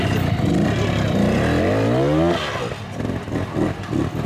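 Classic trial motorcycle engine ridden slowly through a section: the revs rise for about a second, then the throttle shuts about two seconds in and the engine drops to a lower, uneven run.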